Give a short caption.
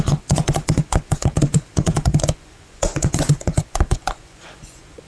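Typing on a computer keyboard.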